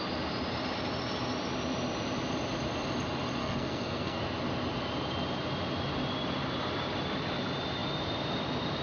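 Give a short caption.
Class 40 diesel-electric locomotive's English Electric 16-cylinder engine running under power, heard from inside the driving cab, with rail noise.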